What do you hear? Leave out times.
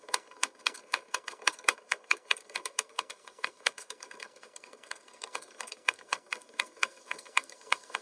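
Kitchen knife chopping vegetables (burdock root.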